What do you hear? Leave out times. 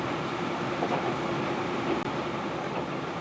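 Running noise inside a 485 series electric train car: steady wheel-on-rail rumble with occasional rail-joint clicks as it approaches a station.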